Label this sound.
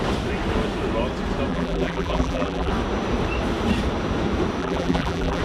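subway train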